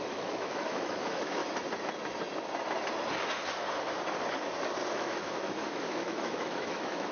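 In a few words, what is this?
freight train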